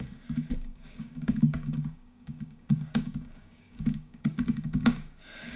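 Typing on a computer keyboard: quick runs of keystrokes with short pauses between them as code is entered.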